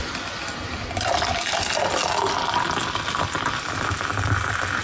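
Hot water poured from an electric kettle into a stainless-steel travel mug. A faint splashing pour starts about a second in and lasts about a second and a half, then trails off into small faint sounds.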